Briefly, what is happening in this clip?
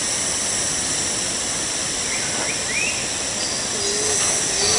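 Forest ambience: a steady, high-pitched insect chorus of cicadas or crickets, with scattered short rising bird chirps.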